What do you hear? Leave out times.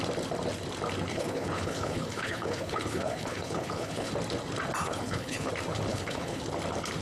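A pot of thick kolak, a palm-sugar sweet soup thickened with tapioca starch, bubbling at the boil while it is stirred with a ladle. Frequent sharp knocks of the ladle against the metal pot come over the bubbling.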